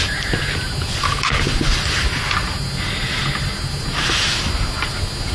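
Handling noise from a plastic lithium battery charger and its cord being moved about by hand: soft rustles, a sharp click about one and a half seconds in followed by a few lighter ticks, and more faint ticks near the end.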